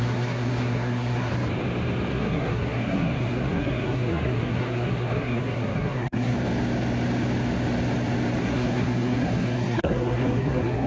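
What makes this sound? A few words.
airplane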